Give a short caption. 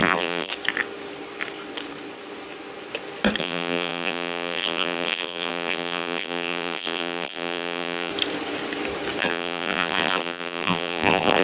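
Black slate pencils being bitten and chewed close to a clip-on microphone: irregular sharp, gritty crunches, with a few much louder snaps spread through.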